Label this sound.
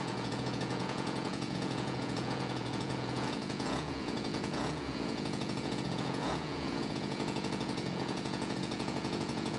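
two-stroke engine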